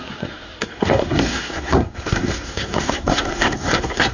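Paper and a clear plastic sleeve rustling and scraping as an envelope is handled and slid into the sleeve, with a few irregular light knocks and crinkles.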